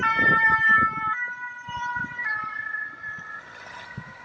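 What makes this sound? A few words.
siren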